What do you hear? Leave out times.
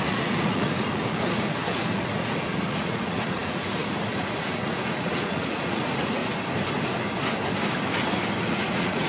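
Freight train tank cars rolling past close by: a steady rumble of steel wheels on the rails with scattered faint clicks.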